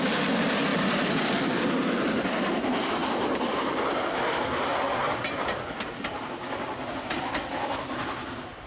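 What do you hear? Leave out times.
Austerity 0-6-0 saddle tank steam locomotive working hard past, with a steady beat of exhaust chuffs.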